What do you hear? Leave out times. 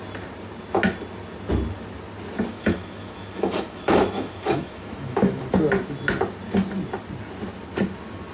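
Irregular light clicks and taps of hands and a thin wooden strip against a wooden model boat hull on a workbench.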